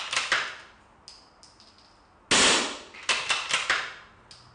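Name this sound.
rifle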